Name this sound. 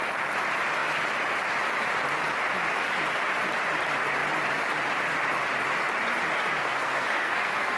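applause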